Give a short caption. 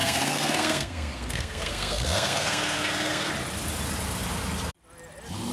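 American V8 engines revving and accelerating across several back-to-back clips, the engine pitch rising and falling in repeated blips.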